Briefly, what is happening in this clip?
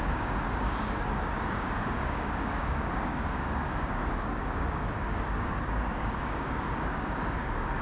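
Steady road traffic noise.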